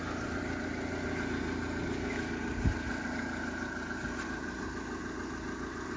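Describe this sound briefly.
2000 Mazda Demio's 1.3-litre engine idling steadily.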